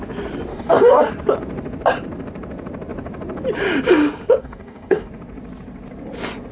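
A man sobbing hard: irregular bursts of gasping, whimpering cries and sharp breaths, the loudest about half a second in.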